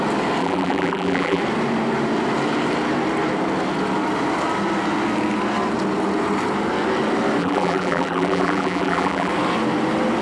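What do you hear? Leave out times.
A pack of asphalt modified race cars running at racing speed, several V8 engines blending into one steady, loud drone. Their overlapping pitches rise and fall as the cars go through the turns.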